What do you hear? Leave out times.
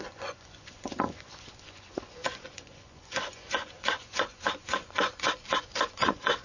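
Kitchen knife chopping wild garlic and Jack-by-the-hedge leaves on a wooden chopping board: two runs of rapid, even knocks of the blade on the wood.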